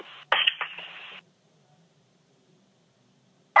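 Telephone-line hiss with a short burst of sound about half a second in, then the line drops to dead silence for about two seconds while the next caller is being connected.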